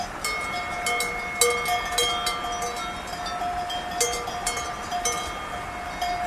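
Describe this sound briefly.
Cowbells on grazing cows clanking irregularly, several bells at different pitches, each strike ringing on briefly.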